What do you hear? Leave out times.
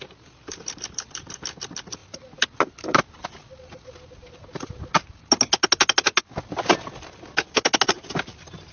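A hand ratchet wrench clicking in short runs of rapid ticks while the car battery's terminal clamps and hold-down are loosened, with scattered metal clinks and scrapes between the runs.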